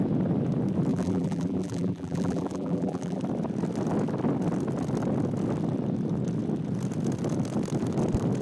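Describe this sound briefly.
Wind noise on the microphone mixed with tyres rumbling over a loose dirt and gravel track during a mountain-bike descent, with scattered knocks and rattles from the bike over bumps.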